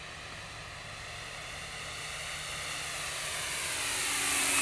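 Brushless outrunner motor and 18-inch three-blade propeller of a 2-metre electric RC P-40E Warhawk running in flight, its hum growing steadily louder as the plane approaches.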